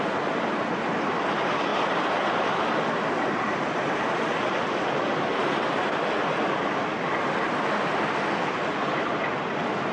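Steady rushing noise of wind and harbour water, even throughout, with no distinct engine note or other events.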